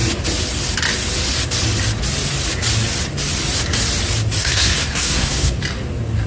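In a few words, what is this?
spray can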